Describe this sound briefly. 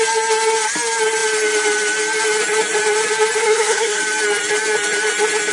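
Electric angle grinder with a sanding pad disc running while sanding curved wooden boards: a steady motor whine whose pitch dips and wavers slightly as the pad is pressed into the wood.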